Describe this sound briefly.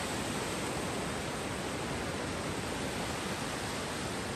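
Sea waves breaking on a beach.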